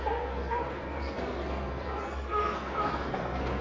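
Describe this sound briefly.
Chimpanzee crying.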